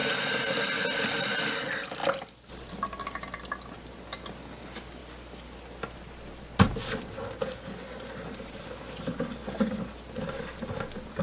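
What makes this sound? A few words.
faucet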